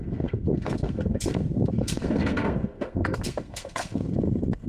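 Field stones being unloaded by hand from a tractor trailer, striking and clattering against other stones in quick, irregular knocks.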